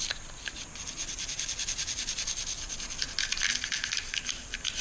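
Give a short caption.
Toothbrush bristles scrubbing a pistol part, a rapid back-and-forth scratching as solvent and fouling are brushed off.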